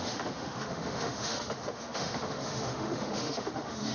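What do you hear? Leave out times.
Baldwin 4-6-2 steam locomotive working along the line: a steady run of regular exhaust beats, with sharp clicks and clanks from the wheels on the rails.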